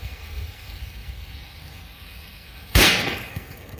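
A K-05 firecracker going off: a single sharp bang about two and a half seconds in, dying away over about half a second.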